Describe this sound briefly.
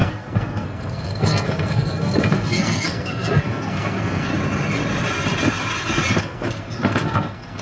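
Vintage electric tram rolling past at close range.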